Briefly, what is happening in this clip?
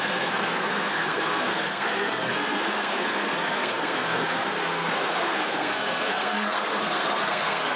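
Steady rushing and churning of pool water driven by the pool's water jets, with a thin, steady high-pitched whine running over it.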